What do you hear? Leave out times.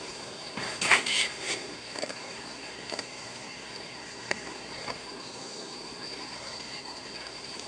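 Insect trilling steadily at one high pitch, with scattered sharp clicks and snaps over it.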